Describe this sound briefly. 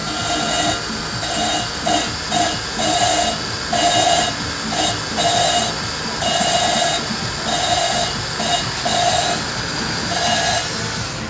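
Cordless drill spinning a valve-lapping tool in a dozen or more short trigger bursts, grinding a valve against its seat in a Subaru FB20 cylinder head with grinding compound.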